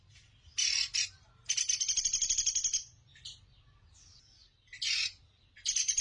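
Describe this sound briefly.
Sunda pygmy woodpecker (pelatuk beras) calling.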